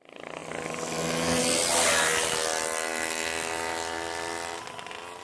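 Vintage racing motorcycle engine at full throttle, coming in suddenly, loudest about a second in, then fading away with its pitch sinking slightly.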